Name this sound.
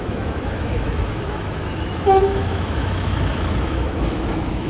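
street traffic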